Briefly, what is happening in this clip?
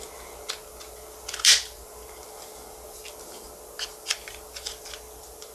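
Silicone bubbles on a pop-it fidget ball being pressed in one at a time, each giving a sharp pop, with about seven loud pops and fainter ones between at irregular spacing.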